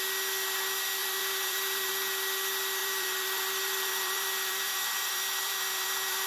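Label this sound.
drill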